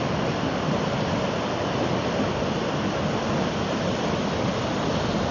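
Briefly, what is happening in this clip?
River water rushing in shallow rapids over smooth rock slabs, a steady loud rush.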